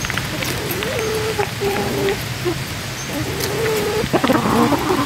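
Chickens clucking and making soft, drawn-out, wavering calls while they feed, with a louder, rougher call about two-thirds of the way through and a few light taps.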